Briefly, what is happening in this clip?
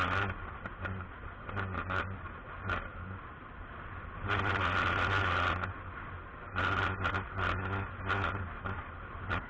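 Motorbike riding at highway speed: a steady engine drone under irregular swells of wind noise on the handlebar-mounted microphone.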